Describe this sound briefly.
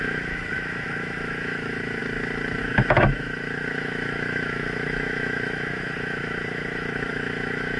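Motorcycle engine running while riding.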